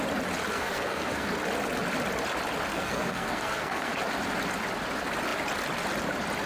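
Shallow stream flowing steadily over stones.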